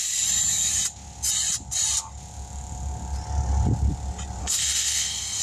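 Compressed air hissing in several short bursts, the longest at the start and near the end, over a steady low hum from running machinery.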